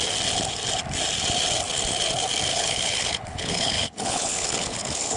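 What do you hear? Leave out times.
Homemade wood lathe running while a hand-held turning tool cuts a spinning wood blank: a steady, rough scraping over the hum of the machine, with a few brief breaks.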